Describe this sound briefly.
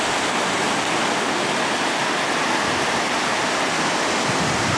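Ocean surf breaking and washing up the beach, a steady rushing.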